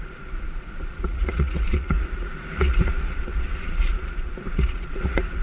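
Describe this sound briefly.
Specialized Demo 8 downhill mountain bike riding fast down a dirt singletrack: wind buffeting the on-bike microphone and uneven rumble over bumps.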